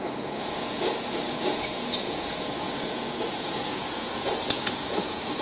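Handheld camera handling noise: faint rustling over a steady hiss, with one sharp click about four and a half seconds in.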